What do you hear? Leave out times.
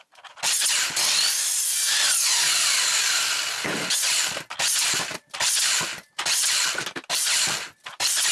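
Sliding compound miter saw cutting a 2x3 board to length, several cuts in quick succession, each stretch of cutting breaking off abruptly.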